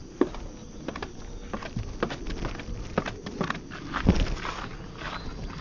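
Footsteps walking off a wooden porch, a run of irregular knocks with a heavier thump about four seconds in. A steady high insect drone, crickets, runs behind them.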